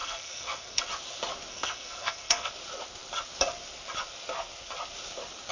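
A utensil stirring and scraping food in a pan, with irregular clicks and scrapes over a steady sizzle.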